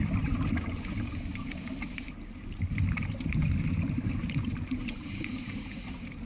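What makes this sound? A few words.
scuba regulator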